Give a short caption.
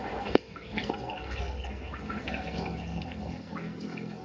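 Aquarium water trickling and dripping, with scattered small drops and a few sharper ones, over a low steady hum.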